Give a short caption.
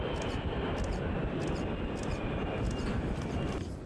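A-10 Thunderbolt II's twin TF34 turbofan engines passing overhead: a steady jet rush with a thin high whine.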